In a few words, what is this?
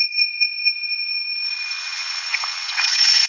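metallic ring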